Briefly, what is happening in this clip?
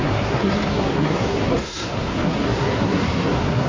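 Freight train of autorack cars rolling past at close range: a steady rumble and rattle of steel wheels on rail, with a thin wheel squeal that comes and goes.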